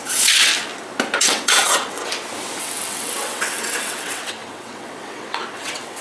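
Rolled oats poured into a plastic mixing bowl: a brief pouring hiss, then a few sharp clicks and knocks of kitchenware against the bowl.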